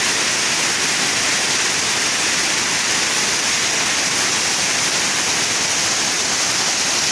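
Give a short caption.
Water rushing through an open dam sluice gate.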